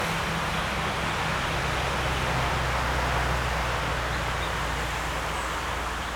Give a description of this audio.
Stepping on leaves, Birds singing, Traffic Sound, Zoom H6 M/S